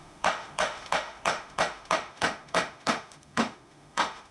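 Claw hammer tapping a strip of 3 mm plywood packing down into a crack in a timber butcher's block: a quick, even run of sharp blows, about three a second, with a brief pause shortly before the end.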